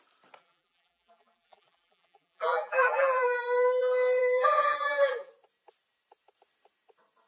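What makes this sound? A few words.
rooster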